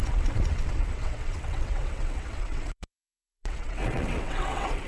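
Steady low rumble of a car's engine and road noise, picked up by a dash cam inside the car. It cuts out completely for about half a second around three seconds in.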